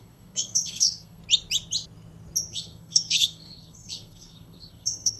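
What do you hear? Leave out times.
Saffron finch singing: a long run of quick, high chirping notes in short bursts, with brief pauses between phrases.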